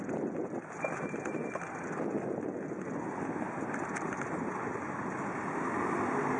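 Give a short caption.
Wind buffeting a bicycle-mounted microphone while riding, mixed with the hum of city street traffic.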